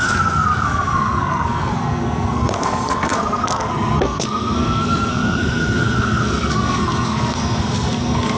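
Emergency vehicle siren wailing, its pitch rising and falling slowly about every five seconds, over a steady low rumble of city traffic. A couple of sharp knocks come about four seconds in.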